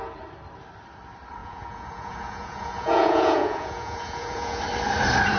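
An approaching Amtrak train's horn sounds two short blasts about three and a half seconds apart, the second louder. Between and after the blasts, the train's running noise grows as it draws near.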